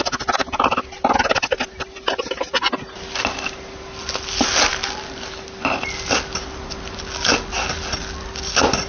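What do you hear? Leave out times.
Chef's knife chopping radishes on a wooden cutting board. It comes in groups of sharp knocks.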